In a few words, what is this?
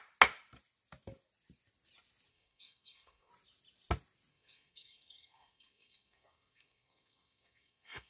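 wood chopping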